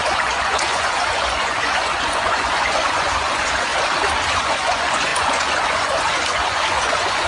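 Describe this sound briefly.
Shallow stream running steadily around a person crouched in it, a continuous, even water sound.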